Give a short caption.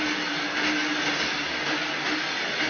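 Loaded covered freight wagons rolling past on steel rails: a steady rumble of wheels and bogies, with faint clicks at the rail joints and a humming tone that comes and goes.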